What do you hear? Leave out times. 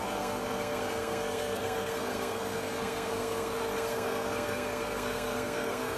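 Three-layer cast stretch film production line running: a steady machine hum with several constant whining tones.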